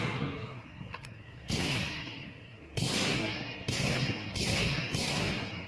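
Large firecrackers of a Kerala temple fireworks display (vedikkettu) exploding in a loose series of about six loud booms, each ringing out for a second or so before the next.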